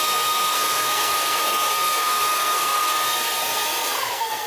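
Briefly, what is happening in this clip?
Hand-held hot-air dryer running steadily, a rushing blow with a constant whine, drying fresh paint on a small painted craft piece.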